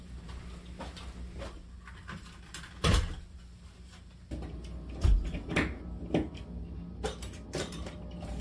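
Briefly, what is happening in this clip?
Scattered knocks and clicks of things being handled.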